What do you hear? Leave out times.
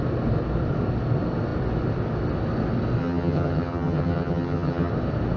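Mr. Heater MH70KTFR kerosene radiant heater running with a steady, even hum, about as quiet as a box fan.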